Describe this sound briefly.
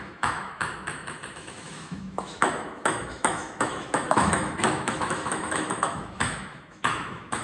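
Table tennis balls clicking off the racket and bouncing on the table during serve practice: runs of quick sharp ticks, many speeding up as a ball bounces to rest, repeated with short pauses between serves.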